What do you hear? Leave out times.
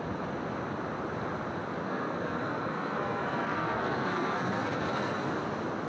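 Pacific surf breaking and washing up a sandy beach among rocks.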